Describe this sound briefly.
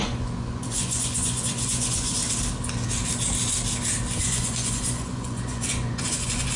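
Small bristle brush scrubbing the inside of a plastic key fob shell.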